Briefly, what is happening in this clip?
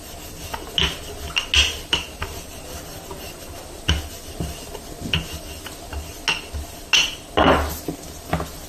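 Wooden rolling pin rolling out flatbread dough on a wooden board: many short clicks and taps as the pin knocks and rolls against the board.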